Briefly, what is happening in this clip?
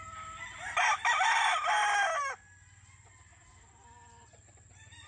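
Young McLean gamecock stags crowing.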